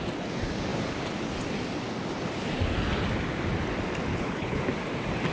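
Sea surf breaking and washing over rocks, with strong wind buffeting the microphone; the low rumble of wind and water gets heavier about two and a half seconds in.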